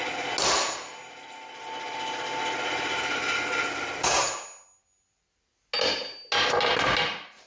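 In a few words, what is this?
hammer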